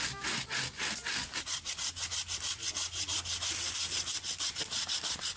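Small hand saw cutting through a living sapling stem, in quick, even back-and-forth strokes, several a second.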